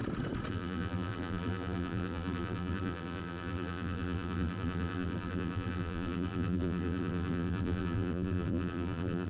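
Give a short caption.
Small boat's motor running steadily with an even hum, over an uneven low rumble.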